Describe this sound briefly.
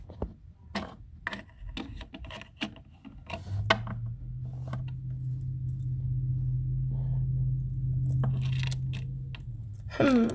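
Plastic Littlest Pet Shop toy figures handled by hand, with scattered small clicks and knocks as they are moved and set down.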